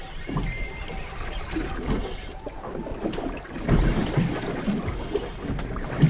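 Waves slapping and sloshing against the hull of a small drifting boat, with wind buffeting the microphone in uneven gusts.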